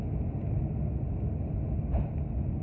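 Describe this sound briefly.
Boeing 747-400's jet engines at takeoff thrust, heard inside the cabin behind the wing: a steady, deep roar through the takeoff roll and lift-off.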